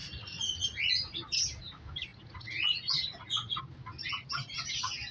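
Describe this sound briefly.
A flock of budgerigars and zebra finches chirping and chattering together, a dense run of short calls and fast warbling.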